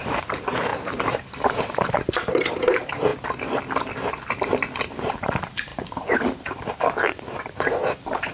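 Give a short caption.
Close-miked chewing and biting of watermelon chunks and konjac jelly, with many short mouth clicks.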